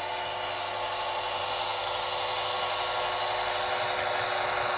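H0-scale model railcar running along the layout's track, a steady motor hum and running noise slowly growing louder as it approaches.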